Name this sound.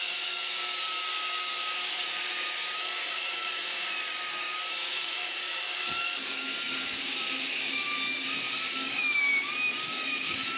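router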